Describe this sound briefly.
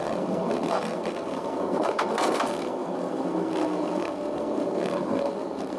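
Glider rolling out along the runway on its landing wheel, heard from inside the cockpit: a steady rumble and rattle of the wheel and airframe with air rushing over the canopy.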